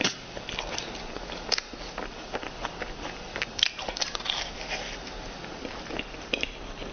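A person biting and chewing crumb-topped cream puffs, close to the microphone: soft crunches and small crackling clicks scattered throughout, over a steady low hum.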